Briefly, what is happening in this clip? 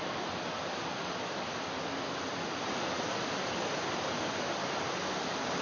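Waterfall cascading over rock.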